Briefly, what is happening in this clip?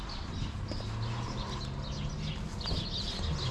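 Birds chirping over a low steady hum.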